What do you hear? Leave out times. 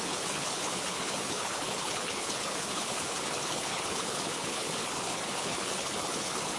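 Steady rain falling into a puddle: an even hiss of many drops on water, with an occasional single drop standing out.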